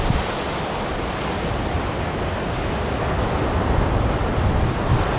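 Ocean surf washing onto a beach, a steady hiss of breaking waves, with wind buffeting the microphone in low irregular rumbles.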